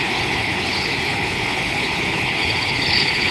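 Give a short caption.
Outdoor savanna ambience.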